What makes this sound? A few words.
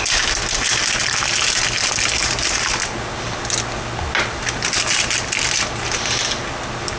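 packaging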